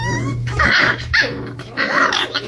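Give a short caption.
Five-week-old Cardigan Welsh Corgi puppies play-fighting, giving high squeaky yips, small growls and barks, and whines.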